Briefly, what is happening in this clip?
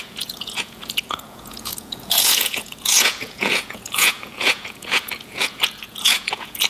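Close-miked eating of cheese-covered fries and a cheeseburger: steady chewing and biting, with many short, wet mouth clicks and crunches.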